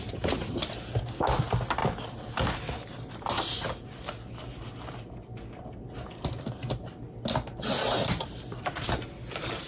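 Paper being handled and slid into place on a Fiskars paper trimmer on a cutting mat: scattered taps and clicks, with a brief rustle about seven and a half seconds in.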